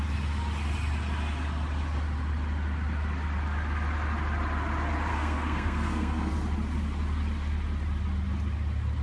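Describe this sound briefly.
Steady low motor hum over constant background noise.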